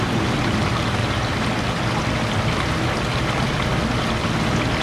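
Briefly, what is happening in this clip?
Garden koi-pond waterfall splashing and trickling into the pond, a steady, even rush of water.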